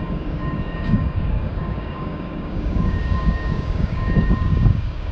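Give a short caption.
ČD class 680 Pendolino electric train standing at the platform, giving off a steady high-pitched whine of two tones over an uneven low rumble.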